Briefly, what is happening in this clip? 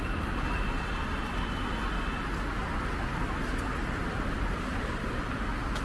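City street ambience: a steady rumble of road traffic and passing cars.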